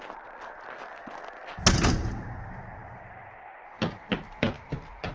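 Hurried footsteps, then a heavy door slams shut about two seconds in, its low rumble dying away; footsteps start again near the end.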